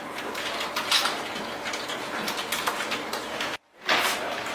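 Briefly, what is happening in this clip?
Office room background with scattered light clicks and a few louder knocks.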